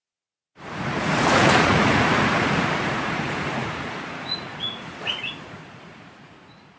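An ocean wave washing in and slowly ebbing, swelling up sharply about half a second in and fading away, with a few short high bird chirps about three and a half to five and a half seconds in.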